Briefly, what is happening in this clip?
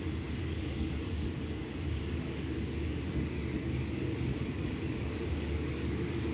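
Diesel-hauled passenger train pulling out of the station, its carriages rolling past with a steady low rumble.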